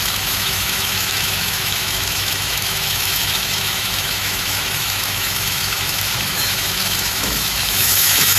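Mushroom sauce sizzling steadily in a hot nonstick frying pan. Near the end a silicone spatula stirs through it and the sound grows louder.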